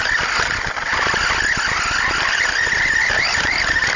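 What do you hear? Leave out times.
HPI Savage XS Flux brushless RC truck running away at speed, its motor and drivetrain running hard with a steady high whine.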